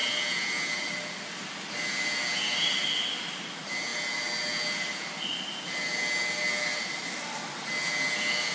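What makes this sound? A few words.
ferry warning signal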